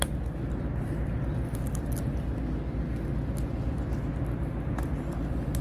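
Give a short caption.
Dog gnawing a wooden stick, with a few scattered sharp cracks of the wood, over a steady low rumble.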